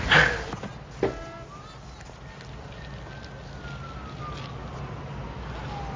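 A siren with a single tone that rises slightly, then falls slowly in pitch, over steady street background noise. It follows a sharp knock about half a second in.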